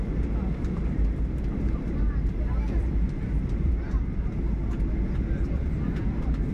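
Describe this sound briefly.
Inside the cabin of a Boeing 737-800 rolling along the runway after landing: a steady, loud engine and airframe rumble.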